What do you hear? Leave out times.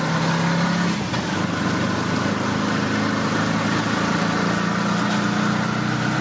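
Tuk-tuk's small engine running under way in traffic, its note shifting with the throttle, with road, wind and rain noise from the wet street heard inside the open cab.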